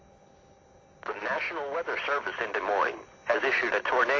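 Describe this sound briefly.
Emergency Alert System activation for a tornado warning.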